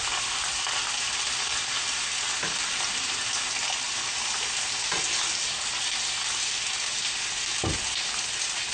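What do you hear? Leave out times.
Chicken breast steaks sizzling steadily in a frying pan, with a few sharp knife knocks on a cutting board as green onion is chopped.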